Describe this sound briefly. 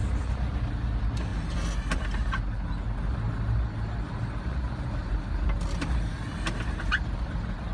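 Vehicle engine idling, a steady low rumble heard from inside the cab, with a few faint clicks.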